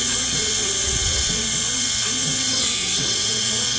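Tattoo machine with a cartridge needle buzzing steadily as it shades skin.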